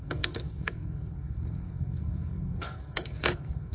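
Light metal clicks of an open-end wrench on a carburetor's half-inch fuel shut-off solenoid as it is screwed into the float bowl, a few at a time in two short clusters, over a steady low rumble.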